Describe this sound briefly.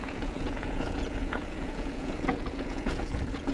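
Mountain bike riding down a trail: a steady low rumble of wind and tyres, with many small rattles and clicks from the bike throughout.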